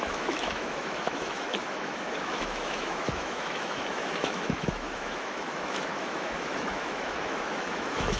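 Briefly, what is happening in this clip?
Shallow river rushing steadily over rocks close to the microphone, with scattered knocks and splashes from boots wading and kicking up the gravel bed.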